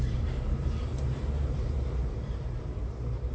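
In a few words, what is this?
electrical tape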